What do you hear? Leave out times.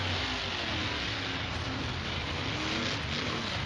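Monster truck engine running loud with a deep rumble, its revs rising and falling repeatedly as the truck drives around the dirt arena.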